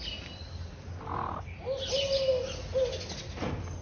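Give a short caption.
Pigeons cooing in short repeated phrases of a few soft notes, with small birds chirping now and then.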